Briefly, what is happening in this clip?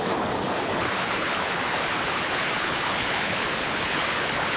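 Steady rush of wind and road noise over the microphone of a camera riding on a car lapping a race track at speed, with no clear engine note standing out.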